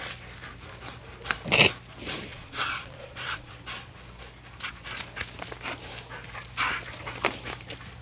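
A dog chewing and tugging at a thick frayed rope, with a short louder sound about one and a half seconds in.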